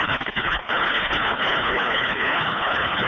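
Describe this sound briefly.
Earthquake shaking heard on a CCTV microphone.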